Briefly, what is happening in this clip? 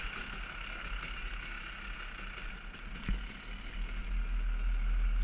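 KTM 300 XC two-stroke single-cylinder enduro bike running as it is ridden, heard from the rider's helmet, with its engine note swelling and easing and a deep rumble underneath.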